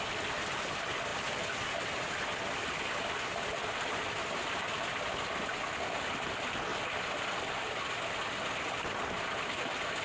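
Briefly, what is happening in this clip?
Steady hiss of running water.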